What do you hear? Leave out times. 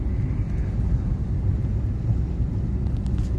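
Steady low rumble of a moving car's engine and tyre noise heard from inside the cabin while driving.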